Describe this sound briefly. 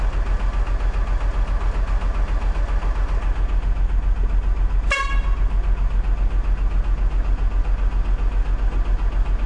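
RC dump truck running with a steady low mechanical drone and a fast fine rattle.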